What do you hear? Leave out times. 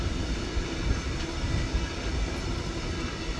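Freight train of oil tank wagons rolling past at close range: a steady rumble of wheels on the rails with a few light clicks.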